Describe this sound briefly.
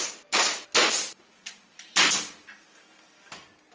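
Pneumatic nail gun firing nails into wooden boards: a quick run of about nine shots, each a sharp crack with a short rush of air.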